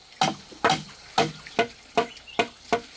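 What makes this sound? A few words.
chopping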